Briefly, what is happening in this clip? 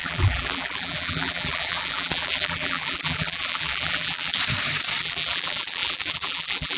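Potato-and-wheat-flour fritters (maaqouda) sizzling and crackling in hot frying oil in a pan.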